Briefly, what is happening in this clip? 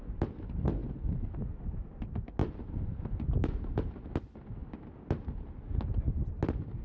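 Fireworks display.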